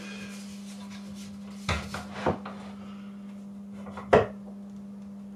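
A few sharp knocks and clicks from a plunge router being handled while its cutting depth is set by hand, with the motor off: two small knocks about two seconds in, then a louder knock later.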